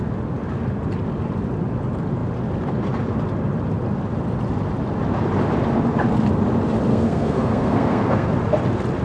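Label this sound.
ambient noise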